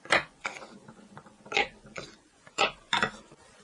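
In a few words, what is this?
wooden balls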